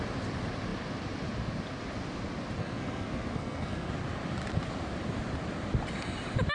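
Steady rush of wind buffeting the microphone mixed with breaking ocean surf. A high-pitched voice cuts in near the end.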